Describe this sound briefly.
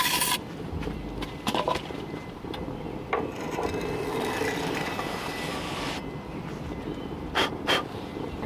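A wooden board knocked into place over the mouth of a concrete pizza oven.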